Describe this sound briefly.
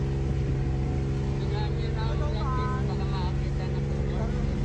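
An engine running steadily at an unchanging pitch, with people's voices talking over it.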